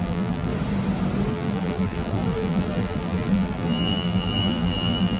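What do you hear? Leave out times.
Electric suburban train running with a steady low rumble.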